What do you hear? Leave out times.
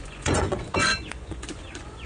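Kitchen knife striking a wooden chopping board: scattered knocks, some with a short metallic ring from the blade.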